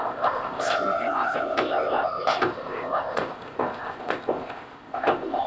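A rooster crows once, one long drawn-out call of about two seconds that sags slightly in pitch, over distant voices. Sharp knocks sound every second or so.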